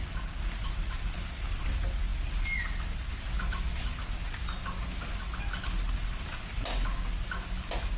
Berlin Bürknerstr., backyard window - November rain
Saturday evening, after a grey November day, it has started to rain. Sound of raindrops on fallen leaves.
(Sony PCM D50, Primo EM172)
Berlin, Germany